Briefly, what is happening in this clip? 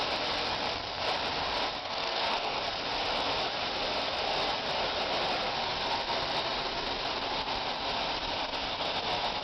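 Home-built jet engine made from a converted turbocharger, running steadily on a go-kart held in place for a static test: a loud, even rush of noise that holds its level throughout.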